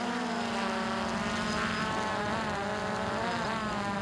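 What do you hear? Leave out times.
Hubsan X4 Pro quadcopter's motors and propellers whining, heard through the drone's own onboard camera.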